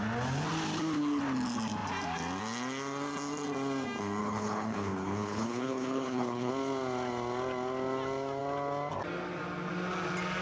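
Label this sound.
rally car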